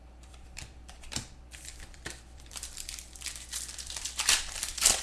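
Foil wrapper of a 2015-16 Select basketball card pack crinkling and tearing as hands open it: a run of irregular crackles, loudest near the end.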